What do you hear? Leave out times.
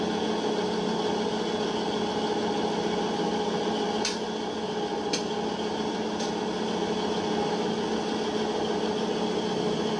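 Model Class 158 diesel multiple unit at a model railway platform giving a steady mechanical hum.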